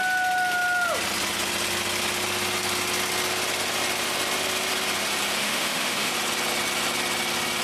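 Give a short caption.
Suffolk Super Colt small engine running steadily on the choke-off setting after starting, its speed rising and falling a few times as the throttle is adjusted.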